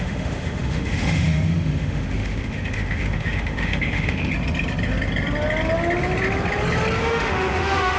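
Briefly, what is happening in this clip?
Hot-rodded Plymouth coupe's engine running with a deep exhaust note as the car pulls away.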